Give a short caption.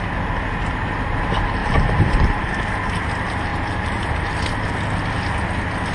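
Wind buffeting the microphone with low handling bumps.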